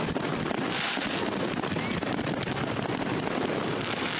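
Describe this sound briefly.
Fireworks barrage: many shells and crackles going off at once, merging into one continuous loud rumble and crackle with no single bang standing out.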